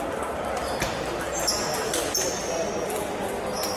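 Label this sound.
table tennis ball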